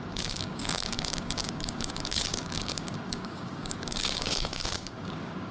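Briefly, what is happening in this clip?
A foil trading-card pack wrapper being torn open and crinkled by hand, in a string of short rustling bursts.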